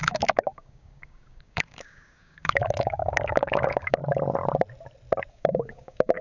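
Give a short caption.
Seawater sloshing and gurgling against a GoPro's waterproof housing at the surface and under water.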